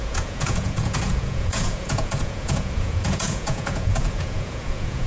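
Typing on a computer keyboard: short, irregular runs of keystrokes, with one louder keystroke about one and a half seconds in.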